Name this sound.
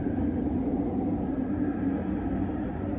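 light-rail train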